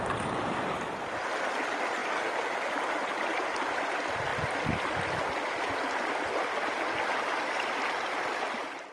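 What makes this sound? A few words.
river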